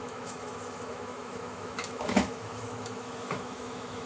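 Cumin seeds sizzling in hot oil in a non-stick pan, with a few scattered pops, the strongest a little after two seconds, over the steady electrical buzz of an induction cooktop.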